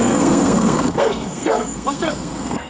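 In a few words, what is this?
dog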